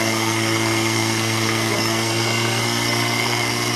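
Portable fire pump's engine running steadily at one unchanging pitch, under load as it pumps water through the hoses to the nozzles.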